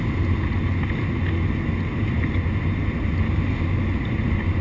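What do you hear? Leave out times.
Steady low rumble of engine and tyre noise inside a Mercedes-Benz car's cabin at highway speed.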